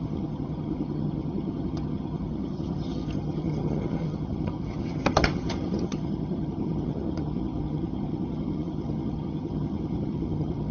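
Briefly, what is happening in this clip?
Steady low hum of running equipment.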